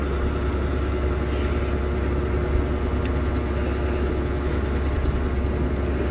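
Electric desk fan running close by with a steady low hum and whir of air.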